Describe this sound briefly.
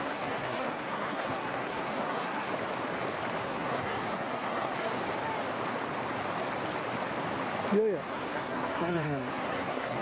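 Fast mountain stream rushing steadily over rocks and small cascades, a constant even wash of water noise.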